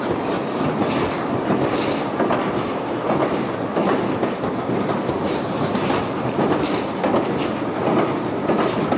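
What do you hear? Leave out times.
A GWR steam locomotive running tender-first and its train of coaches passing, the wheels clicking over the rail joints in a steady rhythm over a continuous rolling rumble.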